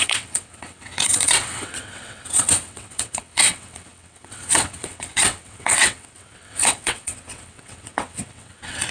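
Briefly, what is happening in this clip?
A carving knife paring the edge off a wooden butter-knife blank, sped up.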